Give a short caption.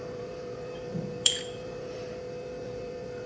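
A metal spoon clinking against a small glass bowl of curd as curd is spooned onto the plate.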